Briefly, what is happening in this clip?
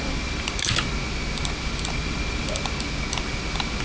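Computer mouse and keyboard clicks.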